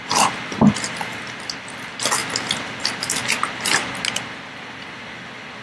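Football trading-card pack wrapper being torn open and crinkled by hand: a run of small crackles and rustles, with one dull thump about half a second in. The crackling stops about four seconds in.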